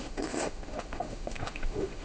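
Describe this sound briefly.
Close-miked biting and chewing of whole raw shrimp.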